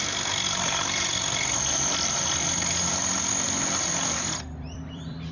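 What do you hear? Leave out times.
Cordless hammer drill, run without hammer mode, grinding a masonry bit down through several layers of overlapping roof tiles toward the roof batten.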